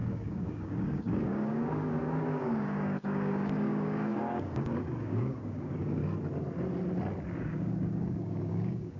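Engine of an open tube-frame off-road drag buggy revving hard as it runs down a dirt track, its pitch climbing and dropping, then holding and wavering.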